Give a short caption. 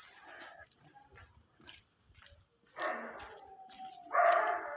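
Crickets chirring in one steady high trill.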